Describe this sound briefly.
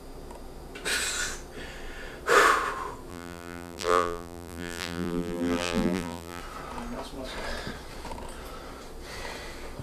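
A man breathing hard, with several short, sharp, forceful exhales while he flexes and holds posing positions.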